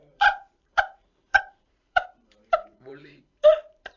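A man laughing hard in short breathy bursts, about two a second.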